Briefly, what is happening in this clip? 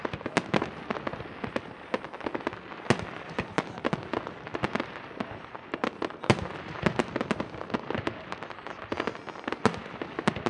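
Fireworks display.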